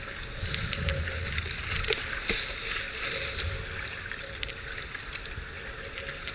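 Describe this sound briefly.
A kayak paddled through river rapids.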